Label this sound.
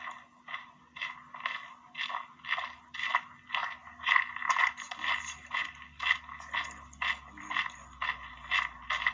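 footsteps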